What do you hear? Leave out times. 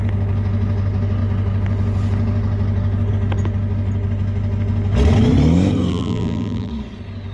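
7.3L Power Stroke turbodiesel V8 running just after a hard cold start.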